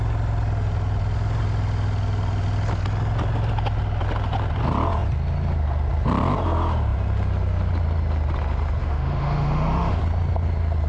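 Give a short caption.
KTM 790 Adventure R's parallel-twin engine revving up again and again as the motorcycle is ridden hard off road.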